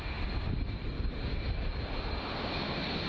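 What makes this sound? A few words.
turboprop aircraft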